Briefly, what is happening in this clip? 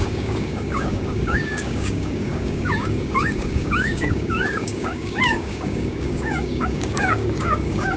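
Young puppies whimpering: many short, high squeaks that rise or fall in pitch, coming thick and fast through most of the stretch, over a steady low background rumble.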